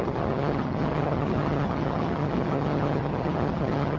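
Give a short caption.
Steady wind rush buffeting the microphone of a camera moving along a road, mixed with road noise, loud and unbroken throughout.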